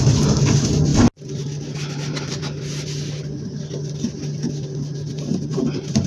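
Cleaning cloth wiping and rubbing across kitchen drawer fronts, faint. The sound cuts off abruptly about a second in and resumes quieter, over a steady low hum.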